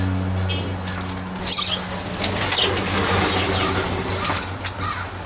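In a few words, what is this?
bird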